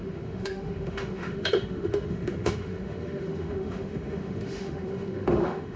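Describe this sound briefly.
Several sharp clinks and knocks.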